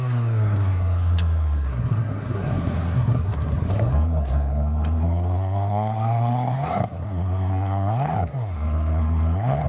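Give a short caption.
Fiat 500 Abarth's 1.4-litre turbocharged four-cylinder engine through a Skytune aftermarket exhaust, heard from inside the car: the engine pitch climbs under acceleration and drops sharply at each gear change, over and over, with some slower falls as the driver lifts off.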